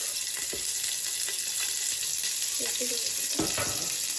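Sliced onion sizzling in hot oil in a pressure cooker, with a steady hiss. A steel ladle knocks against the pot several times as the onion is stirred, the loudest knock about three and a half seconds in.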